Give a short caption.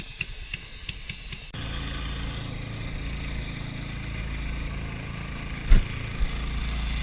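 Seawater splashing and bubbling around an action camera as it goes in and out of the water, with irregular knocks and scrapes and a gurgle as bubbles rush past. Before that, a steady low rush of wind and water on the microphone.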